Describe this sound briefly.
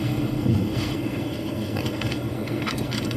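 Car moving slowly, heard from inside the cabin: a steady low engine and road hum with light rattling clicks. Two low thumps.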